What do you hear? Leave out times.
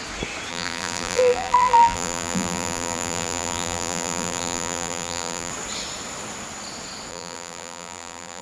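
Woodland insects and birds.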